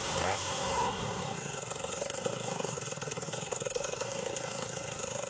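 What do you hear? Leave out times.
Stihl two-stroke chainsaw cutting through a large tree trunk, its engine note wavering under load.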